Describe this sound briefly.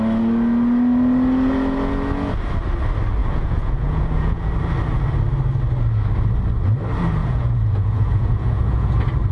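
1986 Porsche 911 race car's air-cooled flat-six under hard acceleration, heard inside the cabin over road and wind noise.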